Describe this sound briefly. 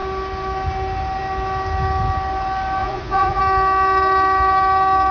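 WAP-7 electric locomotive of an approaching express train sounding its horn.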